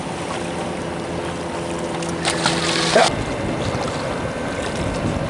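Wind buffeting the microphone and water lapping around a bass boat on open water, with a steady low hum that cuts off about three seconds in, just after a short knock.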